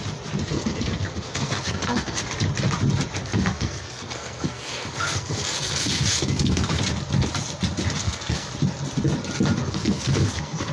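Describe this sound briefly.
Seven-week-old Labrador retriever puppies play-fighting on a tiled floor: scuffling, knocks and clicks of paws and toys.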